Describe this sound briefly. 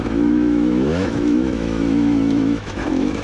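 300 cc two-stroke enduro motorcycle riding off-road, the engine revving up and down as the throttle is worked on and off.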